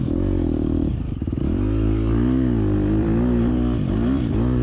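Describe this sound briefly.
KTM dirt bike engine revving up and down over and over as it is ridden.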